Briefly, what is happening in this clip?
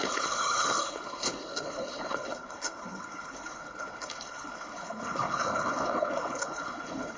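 Scuba diver breathing through a regulator underwater.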